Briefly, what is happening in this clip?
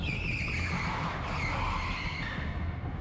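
Onboard an electric go-kart at speed: a steady low rumble from the kart and track, with the tyres squealing in several bursts through the corners.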